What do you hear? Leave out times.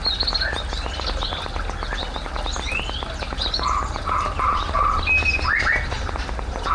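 Water trickling and splashing from bamboo fountain spouts into a clay bowl and a pool, a steady hiss, with many short bird chirps throughout.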